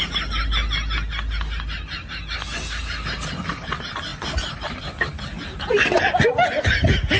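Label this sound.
laughter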